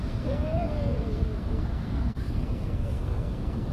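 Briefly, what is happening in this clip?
Steady low rumble of the cargo ship McKeil Spirit passing close by under way.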